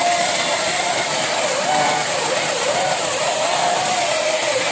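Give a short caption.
Table saw running under load while ripping a square wooden beam, a steady hiss of cutting with the motor's hum wavering slightly up and down in pitch as the wood is fed.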